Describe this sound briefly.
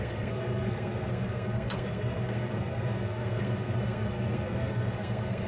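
Hot oil bubbling and sizzling as battered chicken pieces deep-fry in a pot, with fine crackling ticks over a steady low hum.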